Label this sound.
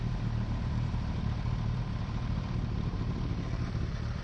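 motorcycle engine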